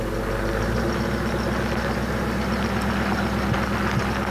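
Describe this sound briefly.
1956 Pontiac Chieftain station wagon's V8 engine running steadily at low speed as the car rolls slowly past.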